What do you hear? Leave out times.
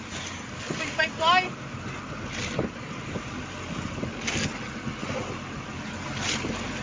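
Motor fishing boat's engine running steadily, with wind buffeting the microphone. Men's voices call out over it, and there are a few sharp knocks on deck.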